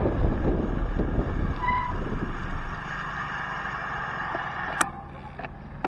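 Wind rushing over the helmet-camera microphone as a gravel bike rolls downhill, dying away as the rider slows on the disc brakes, which hum with a steady squeal for about three seconds from around one and a half seconds in. Near the end comes a sharp click, then two fainter ones.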